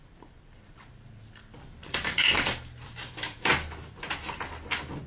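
A tarot card deck being shuffled by hand: a loud rustling, riffling burst about two seconds in, then several shorter shuffles.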